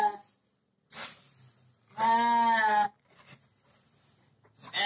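Sheep bleating: three calls of about a second each, one just ending at the start, one about two seconds in, and one near the end. There is a faint short rustle between the calls.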